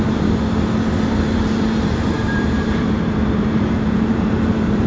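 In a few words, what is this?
engine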